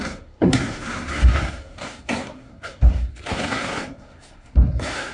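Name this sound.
trowel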